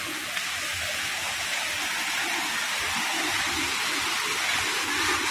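Steady rush of flowing water from a rocky stream and waterfall.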